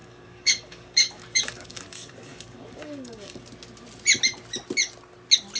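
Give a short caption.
Prairie dog giving short, sharp, high-pitched chirps in quick bunches while it is restrained in gloved hands.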